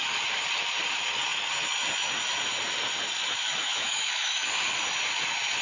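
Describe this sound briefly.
Electric angle grinder running steadily with an abrasive disc held against a rusty steel hand tool, grinding off the rust: an even hiss of abrasion over a constant high motor whine.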